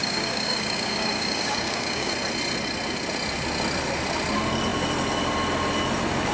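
Engine of the crane lifting the neon sign sections, running steadily, with a deeper low hum coming in about three seconds in.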